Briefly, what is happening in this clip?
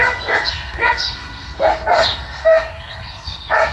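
German shepherd dogs barking repeatedly in short barks.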